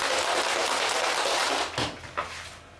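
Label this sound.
ice rattling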